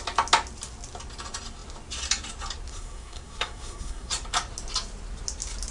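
Scattered light clicks and taps of mounting brackets being handled and fitted onto a new aluminium air-conditioning condenser, with a sharper click about half a second in.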